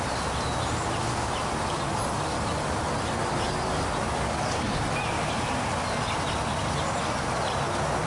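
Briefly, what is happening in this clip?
Scattered short, high bird chirps and calls over a steady low background rumble.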